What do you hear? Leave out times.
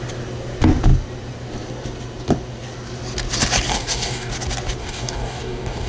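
Trading cards being handled and stacked on a table: faint rustling and shuffling.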